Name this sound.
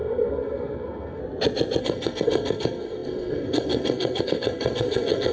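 airsoft gun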